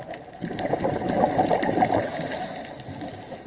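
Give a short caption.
Scuba diver's regulator heard underwater.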